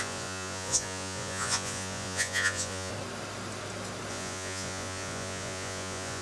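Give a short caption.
Eggs cracked and utensils clinking and knocking against a stainless steel mixing bowl, over a steady low hum.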